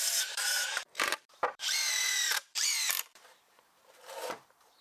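Cordless drill driving screws into timber, in four short runs of a whine that climbs in pitch as the motor spins up, followed by a few light knocks.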